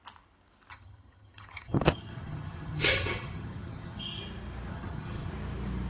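A few faint clicks, then two loud knocks about one and a half seconds in. A steady low hum follows, with a sharp clatter about a second later and a brief high ring soon after.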